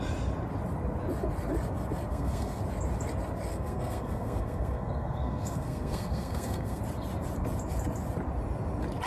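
Damp cloth rubbing over the glass of a boat-roof solar panel as it is wiped clean.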